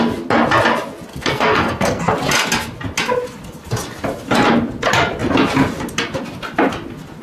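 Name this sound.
sheet metal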